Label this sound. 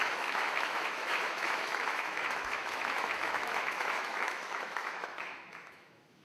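applause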